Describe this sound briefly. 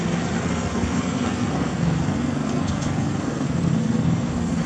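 Cat 320D excavator's six-cylinder diesel engine running steadily under load while it loads soil into a dump truck.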